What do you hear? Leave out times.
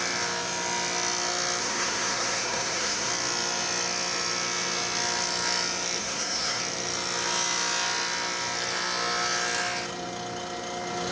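Delta thickness planer running with a steady motor hum.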